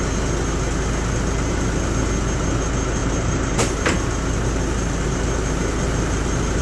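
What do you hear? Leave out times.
A bus engine idling steadily.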